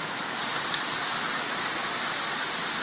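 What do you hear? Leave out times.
Heavy rain pouring steadily, a dense even hiss with a few scattered sharp ticks of drops striking close by.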